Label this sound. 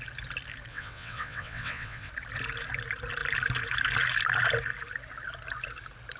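swimming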